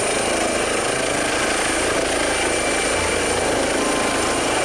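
Helicopter sound, steady and unbroken, with a thin high whine over it.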